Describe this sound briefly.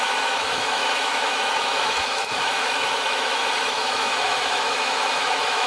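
Workshop dust extraction and a small Axminster woodturning lathe running steadily, with a turning tool cutting a small wooden wheel blank.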